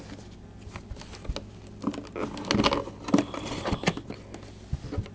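Hands opening a cardboard jigsaw puzzle box: scattered light taps, scrapes and rustles of the lid, getting busier from about two seconds in.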